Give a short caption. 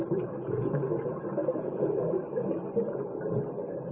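Underwater ambient noise picked up by a submerged camera: a steady, muffled low rumble of water with faint scattered ticks.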